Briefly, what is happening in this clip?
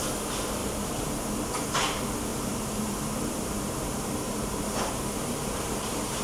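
Steady hum and running noise of a high-frequency plastic welding press with automatic conveyor in operation.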